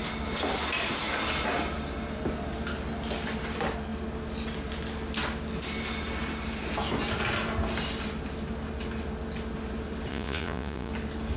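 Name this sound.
wire basket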